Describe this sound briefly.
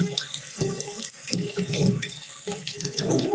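Water running from a chrome bathroom sink tap into a ceramic basin, splashing over a hand and toothbrush being rinsed under the stream.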